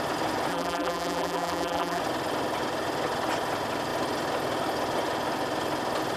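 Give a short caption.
Electric sewing machine sewing a long straight basting stitch along the top edge of a loosely woven fabric ruffle, to be pulled up into gathers. After a brief sound and a short pause.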